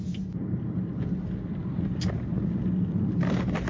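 Car cabin noise while driving: a steady low hum of engine and tyres heard from inside the car, with a few faint clicks and a short cluster of clicks near the end.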